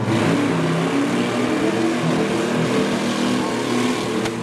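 Pickup truck engines revving hard in a demolition derby, their pitch rising and falling as the trucks maneuver. A single sharp bang comes about four and a half seconds in.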